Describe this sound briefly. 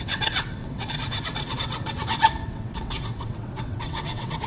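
Hacksaw cutting through PVC plastic pipe.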